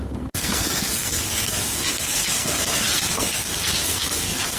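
Skewered pork barbecue sizzling over hot charcoal on a kettle grill, a steady hiss with scattered small pops. It begins after a brief cut-out about half a second in.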